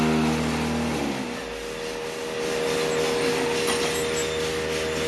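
Concrete paver block machine running through its moulding cycle, pressing red concrete pavers. A louder, deeper hum lasts about a second and a half near the start, then the machine settles into a steady whining hum with clatter.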